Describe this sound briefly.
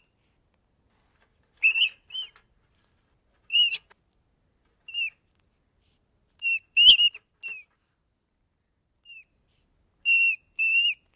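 Rat squeaking.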